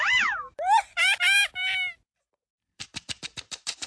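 Four short, high-pitched meow-like cries in the first half, each rising and then falling in pitch. Near the end comes a quick run of about nine sharp plastic clicks.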